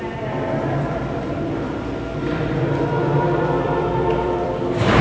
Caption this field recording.
Palais des Archevêques, Captation : ZOOMh4n